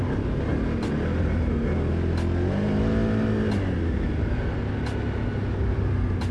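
Quad bike (ATV) engine running steadily while riding a dirt trail, the engine note rising and then falling about two and a half seconds in as the throttle is opened and eased off.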